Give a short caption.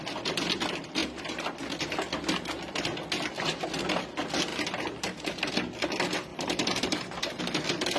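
Heavy hail pelting down: a dense, unbroken clatter of countless hailstones striking hard surfaces.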